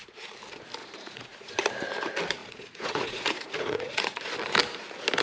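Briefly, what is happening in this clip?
Cardboard and plastic packaging of a Pokémon card-game box being pulled open by hand: irregular rustling and crinkling with many sharp clicks, snaps and crackles as flaps and the plastic tray come apart.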